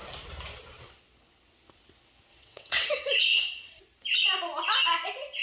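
Budgerigar (parakeet): a brief fluttering rustle at the start, probably its wings, then after a pause about three seconds of loud, shrill chirps and chatter.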